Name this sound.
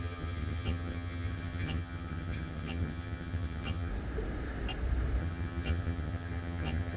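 road traffic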